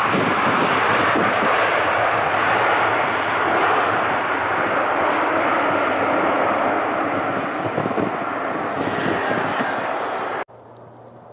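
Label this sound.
jet airliner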